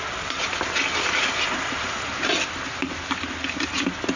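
Seasoning sauce bubbling and sizzling in a hot wok while a metal spatula and spoon stir it, scraping the pan and clinking against it a few times.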